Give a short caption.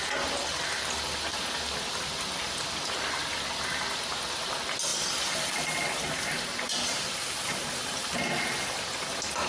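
Bread vadas deep-frying in hot oil in a stainless steel kadai: a steady sizzling hiss, broken several times by sharp clinks and scrapes of a metal slotted spatula against the pan as the vadas are turned.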